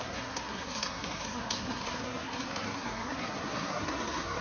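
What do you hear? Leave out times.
The diesel locomotive of a narrow-gauge train runs and grows steadily louder as the train draws near, over a constant hiss.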